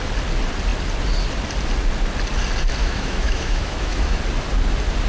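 Wind rumbling on the microphone, with faint splashing from a hooked seabass being drawn through the shallows to the bank, and a brief thump about halfway through.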